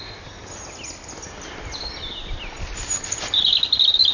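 Wild songbirds singing: a string of high whistled notes and short sliding phrases, growing louder in the last second and a half with a quick trilling phrase.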